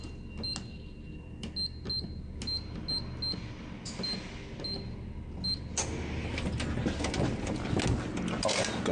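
Door-access keypad beeping as a code is punched in: a dozen or so short high beeps, one per key press, at an uneven pace over about six seconds. After it, a wider rush of noise comes up, and two sharp knocks near the end as the door is worked.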